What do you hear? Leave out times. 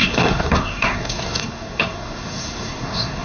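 Scattered metal knocks, clunks and scraping as the rusty shaft and bevel-gear assembly are worked loose inside a Suffolk Punch lawnmower's ribbed metal roller and the roller is handled.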